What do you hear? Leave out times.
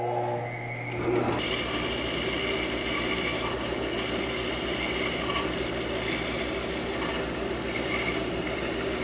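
Large bandsaw running.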